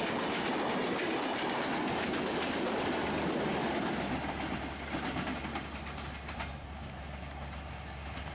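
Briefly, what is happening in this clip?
Passenger train coaches rushing past at speed, wheels rattling over the rails.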